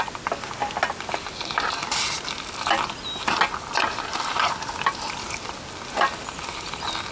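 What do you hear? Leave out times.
Metal spoon stirring thick food in an aluminium Polish mess-kit pot on a small camp stove: irregular scrapes and clinks of spoon against the pot, some with a brief metallic ring. Food sizzles faintly underneath as it heats.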